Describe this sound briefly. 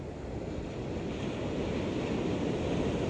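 Surf.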